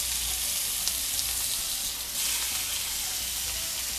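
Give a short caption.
Chicken thighs sizzling in smoking-hot oil in a cast iron skillet.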